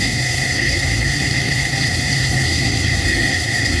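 Small hot-air Stirling engine running at a steady speed while turning a small DC motor used as a generator: an even, fast mechanical running sound with a steady high whine over it.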